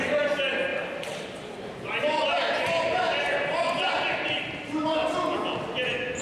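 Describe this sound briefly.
Basketball bouncing on a hardwood gym floor during play, under steady shouting from players and spectators echoing in the hall.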